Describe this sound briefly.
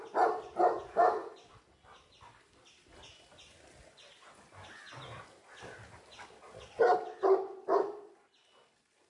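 A dog barking in two short bouts.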